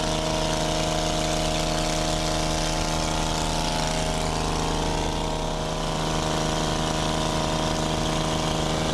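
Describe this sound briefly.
Cabin noise of a UTVA-66 light plane: its six-cylinder piston engine running steadily in the climb.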